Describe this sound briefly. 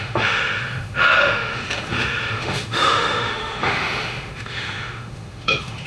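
A man breathing hard and out of breath, with several loud breaths in a row.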